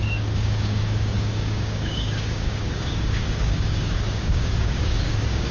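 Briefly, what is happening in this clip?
Steady low rumbling background noise, with a few faint, short high bird chirps scattered through it and an occasional low thump.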